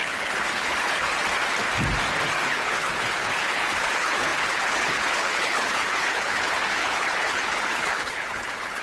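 A large theatre audience applauding steadily, with one brief low thump about one and a half seconds in. The applause eases a little near the end.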